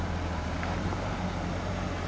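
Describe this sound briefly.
4x4 engine running steadily at low revs while the vehicle crawls over rocks, a low, even rumble.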